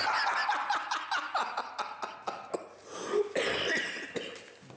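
Cardboard box flaps and the packing inside rustling and crinkling as a parcel is opened by hand, a quick run of crackles and clicks, followed by a short throaty vocal sound about three seconds in.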